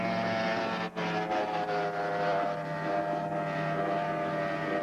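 Outboard motor on a small racing powerboat running flat out at speed, a steady engine drone. There is a short break about a second in, after which the note settles slightly lower.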